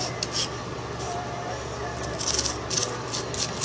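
Palette knife scraping and spreading modeling paste: a few faint scrapes at first, then a run of quick, louder scraping strokes in the second half.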